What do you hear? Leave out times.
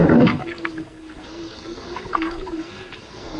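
Canoe paddling: paddle strokes splashing and gurgling in the water, with dripping and light knocks against the hull.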